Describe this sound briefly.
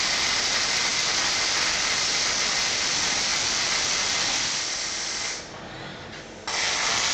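Panasonic robotic arc welder's torch laying a continuous weld along a steel bar, a steady loud crackling hiss of the arc.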